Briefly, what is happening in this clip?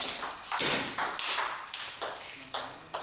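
Table tennis ball clicking off the bats and the table during rallies: runs of sharp ticks, with short gaps between points.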